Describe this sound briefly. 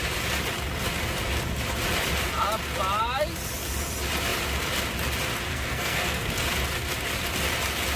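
Heavy rain mixed with small ice pellets drumming steadily on a truck's cab and windscreen, a dense hiss full of small hits, over the constant low rumble of the truck's engine and tyres on a flooded road.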